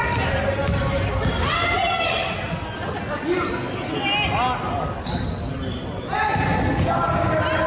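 Basketball play on a hardwood gym court: sneakers squeaking in short chirps and the ball bouncing, among voices of players and onlookers. It gets quieter in the middle and picks up again about six seconds in as play moves up the court.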